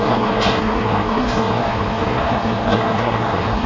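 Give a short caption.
JR 313 series electric train running, heard inside the motor car KuMoHa 313-4.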